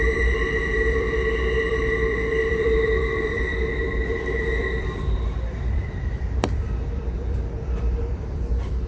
Train Tunnel 2
Recorded while on train going through tunnels up in a mountain pass
atmospheric, background-sound, railroad, spooky, train, tunnel